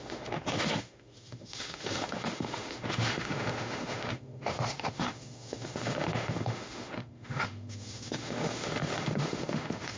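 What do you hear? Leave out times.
Hands crushing and crumbling pressed baking soda blocks, an irregular crunchy crackling as the blocks break into fragments and powder, stopping briefly several times between handfuls.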